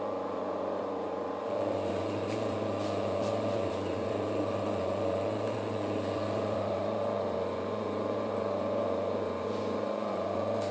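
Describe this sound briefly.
Optimum TU 2404 benchtop metal lathe, converted to CNC with stepper motors, running steadily and cutting a small metal bar, with a whirring hum.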